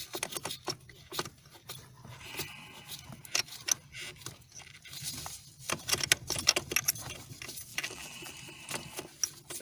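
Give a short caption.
Irregular small clicks, ticks and rubbing of nitrile-gloved hands working a threaded brake light switch loose on the brake pedal bracket, the glove brushing close to the microphone, over a faint low steady hum.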